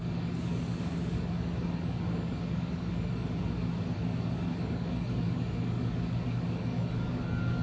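Steady, loud drone of PVC mixer-line machinery running, with a low hum, while the batch is discharged from the hot mixer into the running cooler.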